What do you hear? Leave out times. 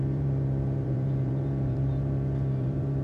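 Boeing 757-200 cabin noise in flight: the steady drone of the jet engines and rushing air, with a strong low hum.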